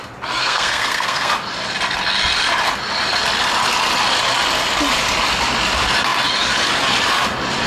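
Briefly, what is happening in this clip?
Battery-powered 1:24-scale remote-control toy car's small electric motor and plastic gears whirring as it drives over a tiled floor. A few sharp knocks come through along the way.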